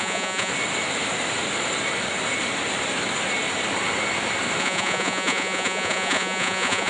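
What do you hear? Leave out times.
Soap-factory production machinery, conveyors and plodder, running with a steady mechanical noise and a faint steady whine.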